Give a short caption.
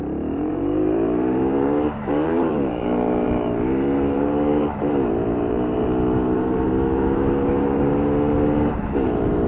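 Four-stroke mobilete (moped) engine accelerating hard through the gears. The note climbs and drops at each of several shifts.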